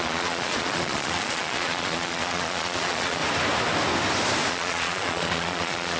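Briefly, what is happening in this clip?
Ocean surf.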